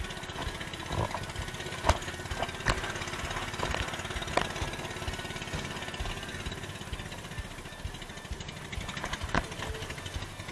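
Small engine of a motorized outrigger canoe running steadily under way, with water splashing along the hull and a few sharp knocks.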